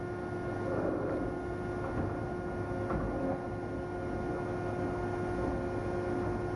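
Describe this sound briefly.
Steady industrial machinery noise with a constant hum, from a deslagging machine skimming slag off molten metal amid steel-plant equipment.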